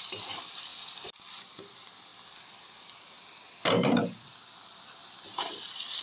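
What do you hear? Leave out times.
Sliced onions and spices sizzling in oil in a metal kadai while a spatula stirs and scrapes against the pan.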